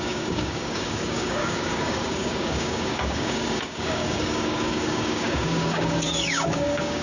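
Industrial paper guillotine cutter running with a steady hum, and a falling whine with a low tone about five and a half seconds in. Several sharp knocks of paper stacks being jogged and pushed across the steel table.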